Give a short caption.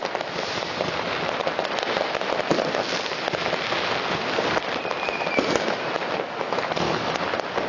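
Fireworks going off continuously: a dense, steady crackling and popping, with a few short falling whistles scattered through.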